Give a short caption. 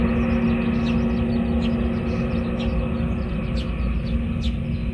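Distant jet airliner taxiing.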